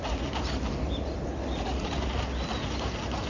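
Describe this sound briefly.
Wind rumbling steadily on the microphone.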